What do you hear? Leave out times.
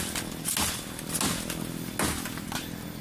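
Machete hacking at a teak branch.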